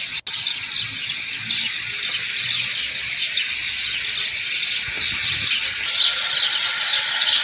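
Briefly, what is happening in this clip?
Birds chirping continuously.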